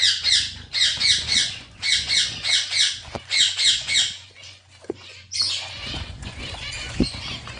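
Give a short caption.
A flock of caged zebra finches calling: many short, nasal, pitched calls overlapping.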